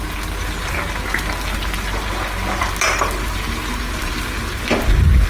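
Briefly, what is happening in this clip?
Tomato-chili sambal frying in a wok with a steady sizzle as it is stirred with a spatula.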